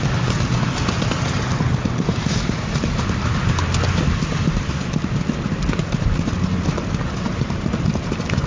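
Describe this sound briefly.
A horse's hoofbeats in the single-foot, a quick, even four-beat gait in which each hoof lands separately on turf, over a steady background noise.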